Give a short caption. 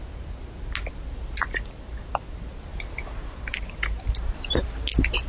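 Cat eating cubes of raw meat, close to the microphone.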